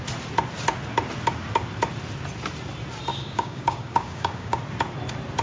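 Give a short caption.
Cleaver chopping crispy-skinned roast pork on a chopping board.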